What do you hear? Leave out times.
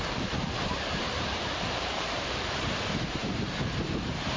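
Sea surf breaking and washing over the shallows, with wind buffeting the microphone.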